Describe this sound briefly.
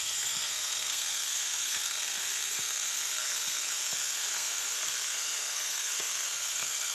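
Electric angle grinder fitted with a 12-inch chainsaw bar attachment, its chain cutting steadily through a log: a continuous, high-pitched hissing whine.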